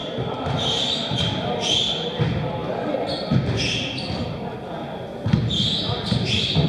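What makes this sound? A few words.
buzzer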